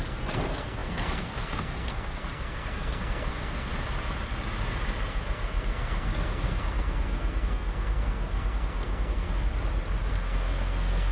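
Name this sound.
motorhome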